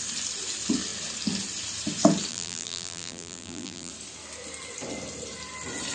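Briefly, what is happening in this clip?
Hilsa fish steaks and sliced onions frying in hot oil in a pan.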